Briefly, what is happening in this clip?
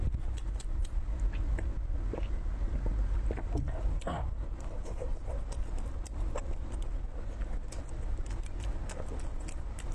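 Close-miked chewing and wet mouth clicks of someone eating soft steamed buns, with a steady low rumble underneath.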